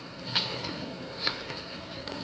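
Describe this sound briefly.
A sheet of printed paper rustling and crinkling as hands fold it and press the creases down on a tabletop, in short irregular rustles.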